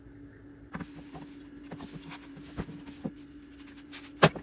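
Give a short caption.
Light rustling of wood-shaving hamster bedding and a few sharp plastic clicks as a plastic hamster house is handled and set into the shavings, over a faint steady hum.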